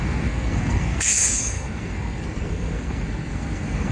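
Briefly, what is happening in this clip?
Steady low running noise from a tyre air inflator while a car tyre is filled.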